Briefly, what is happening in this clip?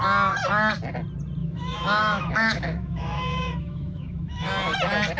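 White domestic geese honking together, in quick bouts of repeated loud calls with short pauses between the bouts.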